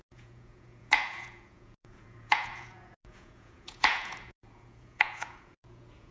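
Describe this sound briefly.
Food pieces and a utensil knocking against a hard plastic serving platter as it is filled.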